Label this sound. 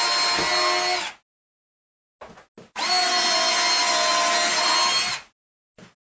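drill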